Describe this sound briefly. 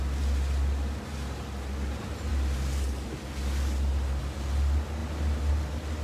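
Wind buffeting the microphone in a steady low rumble, with a few louder gusts, over choppy water splashing against a small moving boat.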